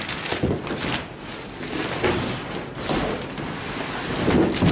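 Thin plastic wrapping around a large flat-screen TV rustling and crinkling as the TV is lifted out of its cardboard box, with a few louder bumps near the end.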